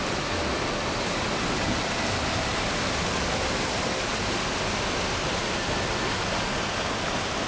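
Rushing white water of a small mountain-stream waterfall cascade, a loud, steady rush close by.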